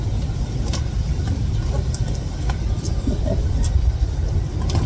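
Hand-weeding a gravel path: scattered small clicks and rustles as grass is pulled out and the gravel stones shift, over a steady low rumble.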